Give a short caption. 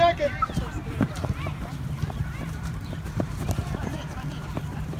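Voices of youth soccer players calling out across an open field.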